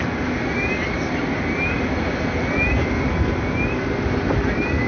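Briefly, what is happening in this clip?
Steady engine rumble.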